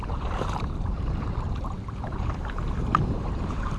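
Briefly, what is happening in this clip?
Shallow bay water sloshing and splashing around legs wading through it, with scattered small splashes and a low wind rumble on the microphone.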